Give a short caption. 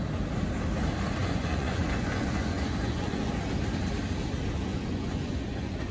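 Freight cars of CSX manifest train M502 rolling past at close range: a steady, loud rumble of wheels on rail, heaviest in the low end.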